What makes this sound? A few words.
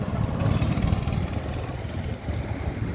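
go-kart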